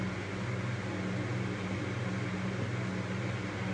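Steady low hum with an even background hiss, unchanging throughout, with no distinct clicks or tones standing out.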